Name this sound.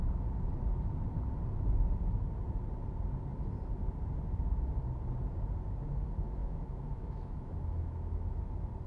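car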